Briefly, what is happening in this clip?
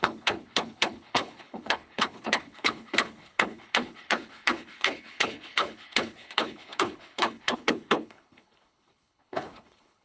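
Short wooden club hammering bamboo crosspieces into the joints of a bamboo house frame.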